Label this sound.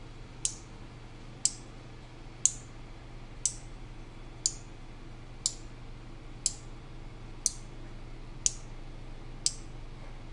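relay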